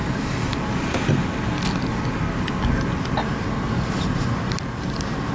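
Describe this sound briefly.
Steady low outdoor rumble, with a few short clicks and taps scattered through it.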